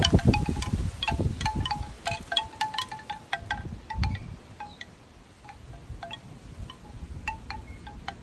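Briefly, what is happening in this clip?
Bamboo wind chime clacking in the wind, its hollow tubes knocking together with a short wooden ring.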